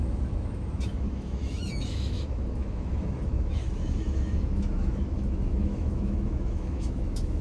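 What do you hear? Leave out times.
Bus on the move: a steady low rumble of engine and road noise, with a few short squeaks and rattles over it.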